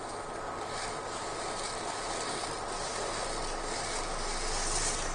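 Popped jowar (sorghum) puffs pouring off a steel plate into a pan of bubbling jaggery syrup, rustling and pattering as a spoon pushes them off, over the hiss of the syrup. A faint steady high tone sits underneath.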